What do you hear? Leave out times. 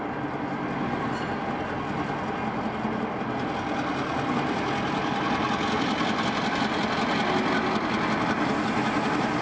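Two EMD GP38-2 diesel locomotives, each powered by a 16-cylinder two-stroke EMD 645 engine, pass close by with a steady engine drone.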